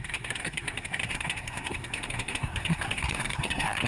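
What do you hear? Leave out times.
Steel roller-coaster car climbing the chain lift hill: a rapid, continuous clicking and clattering from the lift chain and anti-rollback, over a steady low hum.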